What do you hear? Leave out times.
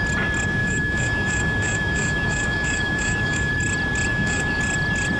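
Night insects calling.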